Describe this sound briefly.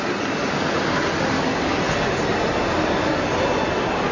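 Busy city street traffic.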